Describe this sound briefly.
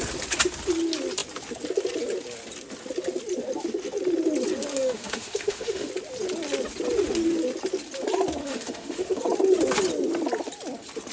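A flock of domestic pigeons cooing without pause, many birds' calls overlapping.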